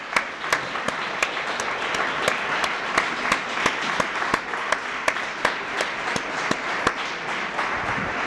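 Audience applauding, with one clapper close by keeping a steady beat of about three claps a second that stops near the end while the general applause carries on.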